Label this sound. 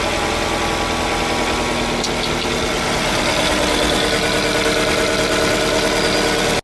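car engine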